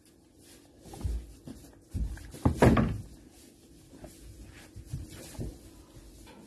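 A plastic teat bucket knocking and thumping against a wooden pen as a calf butts at its teat, several knocks with the loudest about two and a half seconds in, over a low steady hum.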